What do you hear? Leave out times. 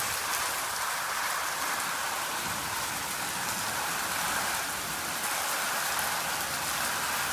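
Steady rain falling.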